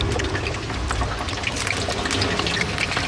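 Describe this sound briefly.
Hot oil in a frying pan sizzling and crackling as brine-wet potato wedges are dropped in by hand.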